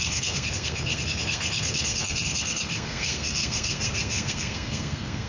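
Felt-tip marker scribbling quickly back and forth on paper as a shape is coloured in: faint, rapid strokes, several a second, with a brief pause a little past the middle, stopping about a second before the end.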